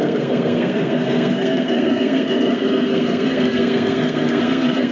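O gauge model freight cars rolling past on three-rail track: a steady rumble of metal wheels on the rails.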